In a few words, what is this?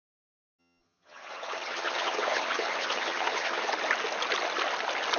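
small waterfall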